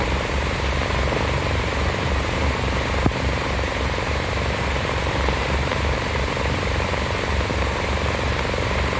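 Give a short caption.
Film score on a worn early-1930s optical soundtrack.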